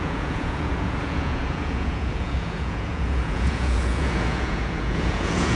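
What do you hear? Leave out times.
Van driving slowly, heard from inside the cab: a steady low engine and road rumble.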